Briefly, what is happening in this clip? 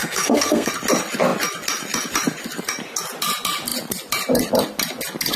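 Metal spoon beating an egg and yogurt mixture in a ceramic bowl, with rapid, repeated clinks of the spoon against the bowl.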